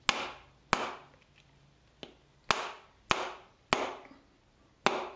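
Hammer blows knocking on a small wooden block assembly: about seven sharp knocks at an uneven pace, the third one lighter, each followed by a short ring.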